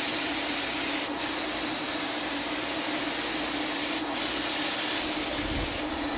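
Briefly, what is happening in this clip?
Paint spray gun hissing as the trigger is held in long passes over a dresser drawer front.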